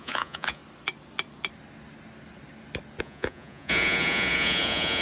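Sharp clicks and snaps from pincers gripping and prying at a boot heel, about ten scattered through the first few seconds. About four seconds in, a shoe finishing machine's sanding wheel sets in with a steady, loud sanding noise as the boot's rubber is pressed against it.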